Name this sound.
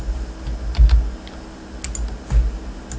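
computer keyboard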